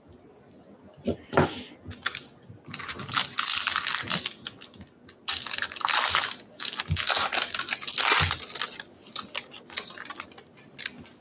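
A foil wrapper of a 2020 Bowman baseball card pack being torn open and crinkled by hand, in a run of crackling rips and rustles that starts about a second in and dies away shortly before the end.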